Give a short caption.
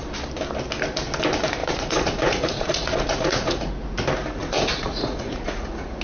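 A silicone spatula stirring a thick, sticky brigadeiro mass of condensed milk, cream and toasted coconut around a pan just taken off the heat, giving many quiet irregular clicks, taps and scrapes as the mass is folded and the spatula touches the pan.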